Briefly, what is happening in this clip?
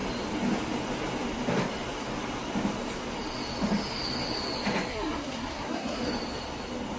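Train wheels running on the rails.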